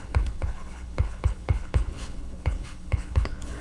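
A stylus writing on a tablet's glass screen as numbers are handwritten: an irregular run of light taps and short strokes.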